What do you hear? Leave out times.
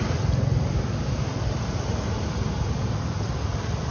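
Steady low outdoor rumble of background noise.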